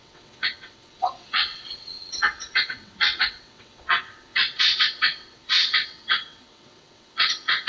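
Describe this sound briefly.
Chalk writing on a blackboard: irregular runs of sharp taps and short scratchy strokes.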